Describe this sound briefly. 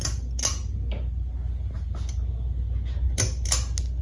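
Hunter Granville ceiling fan spinning up from a standstill.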